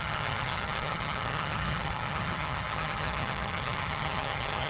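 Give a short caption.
Isuzu NPR HD box truck engine idling steadily with the cab tilted forward and the engine uncovered.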